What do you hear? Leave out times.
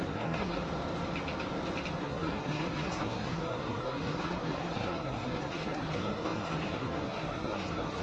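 Scania N94UD double-decker bus underway, heard from the upper deck: steady engine and road noise with light rattling and a faint steady whine.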